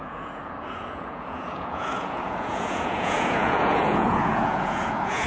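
A car passing by on the road: tyre and engine noise grows louder as it approaches. A short rising-and-falling pitched sound comes at the peak, then the sound cuts off abruptly.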